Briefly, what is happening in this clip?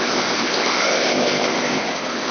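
Sea waves surging and breaking against the rocks of a rocky shore.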